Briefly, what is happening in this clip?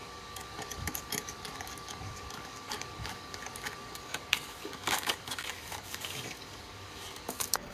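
Scattered small clicks and rubbing of hands handling fishing line and small hardware at the load-cell end of a line-strength tester.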